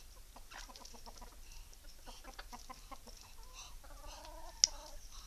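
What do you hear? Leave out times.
Domestic chickens clucking and calling.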